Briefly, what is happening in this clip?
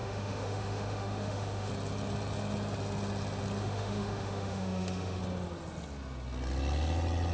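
Caterpillar D6R XL bulldozer's diesel engine running steadily as the blade pushes soil and stumps.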